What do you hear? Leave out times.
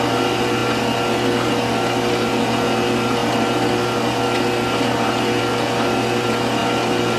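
Metal lathe running at a steady speed with a hum and a whine.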